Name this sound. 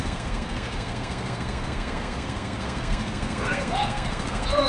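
rain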